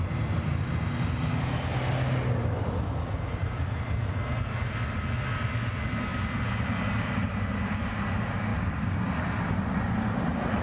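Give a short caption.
Boeing 737-800's twin CFM56-7B turbofan engines at takeoff power during the takeoff roll.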